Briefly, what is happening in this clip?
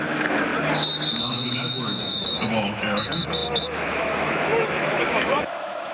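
Stadium crowd noise with a shrill whistle.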